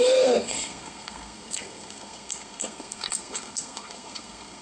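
A short burst of voice at the very start, then a girl chewing a bite of caramel (manjar) torte: faint, scattered mouth clicks.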